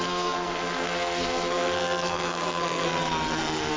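The two four-stroke glow engines of a radio-controlled Cessna 337 Skymaster model, an O.S. 95 pulling in front and a Magnum 91 pushing behind, droning steadily in flight. Both engines run under throttle together as a layered hum, and the pitch slides slowly down over the last second or so.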